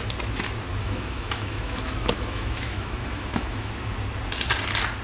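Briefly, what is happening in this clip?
Plastic foil trading-card pack being handled, with sparse light crinkles and ticks.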